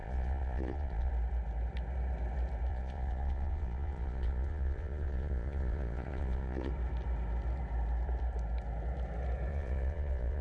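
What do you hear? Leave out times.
Steady underwater rumble and hum from the towing boat's motor, heard through the water, with water rushing past the towed camera housing. Scattered sharp clicks and crackles run through it.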